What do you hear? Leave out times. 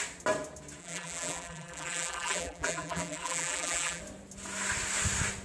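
A straightedge dragged back and forth over wet cement-and-sand mortar, screeding it level.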